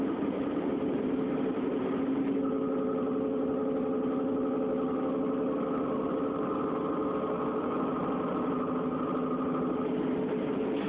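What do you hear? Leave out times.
Engine of a heavy grain-hauling farm vehicle running steadily under way. Its note shifts a few times.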